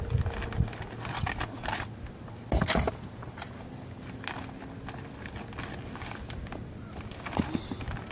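Sharp knocks and clatter from hands-on work at a cinder-block hut: two loud knocks close together about two and a half seconds in and one more about seven and a half seconds in, over a faint, quiet background.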